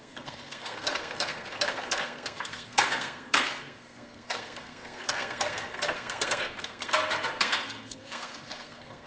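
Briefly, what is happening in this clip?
Coins clinking and rattling in a coin pusher machine as they drop onto the sliding shelves and are shoved along. There is a busy run of metallic clicks and jingles.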